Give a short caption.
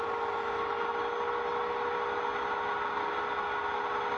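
Router spindle on an MPCNC Primo CNC machine running at speed while a 1/8-inch single-flute end mill cuts slowly through plywood: a steady, even whine.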